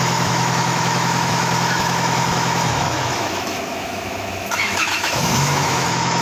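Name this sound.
diesel engine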